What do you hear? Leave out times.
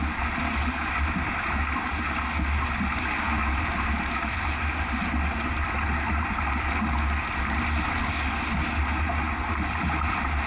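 Wind buffeting the microphone and water rushing past the hull of a sailboat under sail close-hauled. It is a steady rush with a fluttering low rumble and small irregular splashes.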